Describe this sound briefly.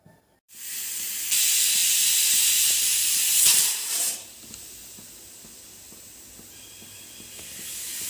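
Pressure cooker venting steam through its weight valve.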